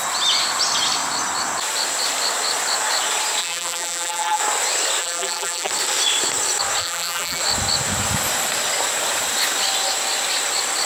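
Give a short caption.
Insects calling: a steady high-pitched buzz throughout, with runs of fast chirps that start and stop again and again.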